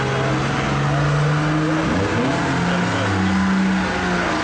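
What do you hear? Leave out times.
Mk3 Ford Escort doing a burnout.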